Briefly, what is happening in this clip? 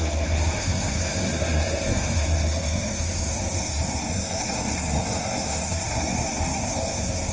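Propeller of an all-electric DHC-2 Beaver floatplane, driven by a magniX magni500 electric motor, running as the plane moves on the water, with water rushing along the floats. Heavy low wind rumble on a camera mounted outside under the wing. The sound gradually quietens as the plane slows.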